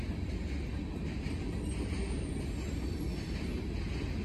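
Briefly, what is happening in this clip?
A long freight train of hopper and trash cars rolling past at speed: a steady, loud rumble of steel wheels on rail with a faint regular clicking over the joints. The wheels run smooth, without the pounding of flat spots.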